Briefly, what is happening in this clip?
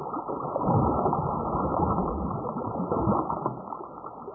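Water splashing and sloshing as a carp thrashes in a landing net held in shallow pond water while it is being released.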